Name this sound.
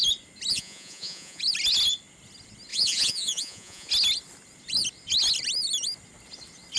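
whistling duck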